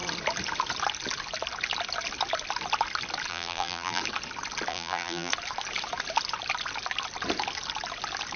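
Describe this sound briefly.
Small stream running over rocks, a steady trickling babble with fine splashes throughout.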